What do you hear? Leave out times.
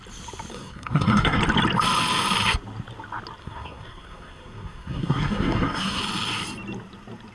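Scuba diver breathing underwater through a regulator.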